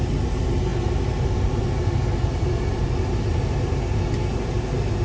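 Steady low engine and road rumble of a car, heard from inside its cabin.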